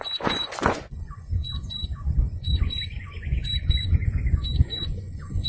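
DJI Mavic Pro remote controller beeping its warning: a high double beep about once a second. It is the alert given while the drone returns home on low battery.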